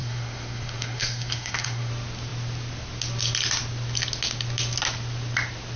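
Small plastic eyeliner-pencil packaging being pried and twisted open by hand: irregular clusters of sharp clicks and crackles starting about half a second in, thickest in the middle and ending with a single click near the end, over a steady low electrical hum.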